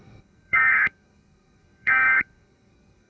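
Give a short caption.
Emergency Alert System End of Message.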